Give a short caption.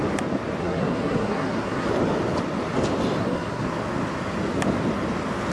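Steady vehicle noise with a few faint clicks.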